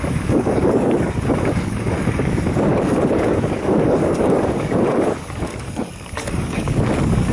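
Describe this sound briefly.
Wind buffeting the microphone of a camera riding on a mountain bike, mixed with the tyres rumbling and the bike rattling over a rough dirt singletrack on a downhill run. The noise surges and eases with speed, dropping briefly a few times.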